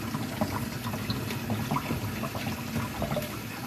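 Kitchen faucet water running into a fine mesh strainer and splashing through it into the sink as fingers mash and rinse cantaloupe pulp off the seeds. Steady running water with small scattered splashes and clicks.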